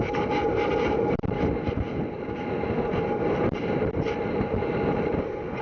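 Steady rush of wind and movement noise on a helmet-mounted camera as a horse gallops across grass, with a few sharp knocks scattered through.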